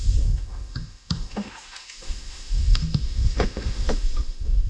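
Strong wind buffeting the microphone with a gusty low rumble, over a scattering of short wet clicks and slaps from handling a freshly landed crucian carp.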